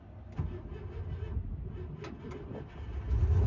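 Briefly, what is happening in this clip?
An old Volkswagen's engine heard from inside the cabin. It runs quietly with a few clicks and knocks.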